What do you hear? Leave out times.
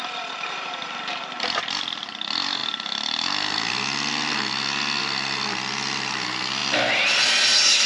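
Ryobi sliding compound miter saw running and cutting through a wooden board.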